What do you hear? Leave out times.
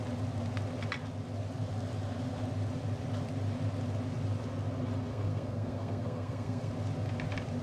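Chopped eggplant and onion sizzling as they fry in a pan, stirred with a wooden spatula, over a steady low hum.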